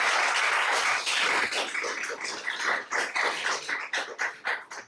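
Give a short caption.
Audience applauding.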